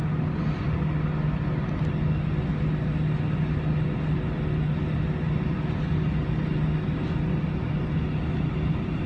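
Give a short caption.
Airbus A320's IAE V2500 turbofan engines at idle, heard inside the cabin beside the wing: a steady low drone with a humming tone, as the airliner lines up on the runway and holds before the takeoff roll.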